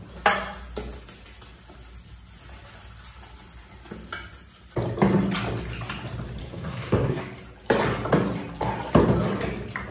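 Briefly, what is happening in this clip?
Metal computer parts being sloshed and scrubbed by hand in a basin of soapy water: irregular splashing and swishing.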